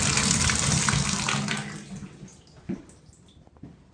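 Water from the tub spout of a freshly rebuilt Delta Scald Guard faucet pouring into the bathtub and down the drain as the repair is tested. The flow stops about two seconds in, and a single knock follows about a second later.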